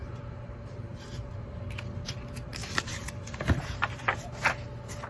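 Picture-book pages being turned and the book handled: a run of short papery rustles and taps, starting about one and a half seconds in, over a faint steady hum.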